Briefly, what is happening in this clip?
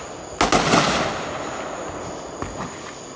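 Consumer aerial fireworks bursting overhead.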